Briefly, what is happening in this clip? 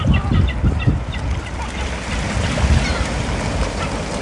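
A large flock of gulls calling as it takes flight together.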